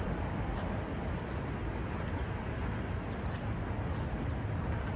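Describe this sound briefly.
Steady low outdoor rumble, with a few faint scuffs of feet on gravel.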